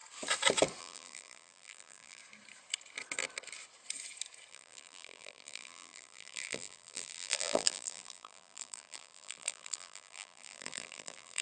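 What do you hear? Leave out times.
Breadboard jumper wires being handled as their female connectors are pushed onto the header pins of an L298 motor controller board: irregular light plastic clicks and rustling.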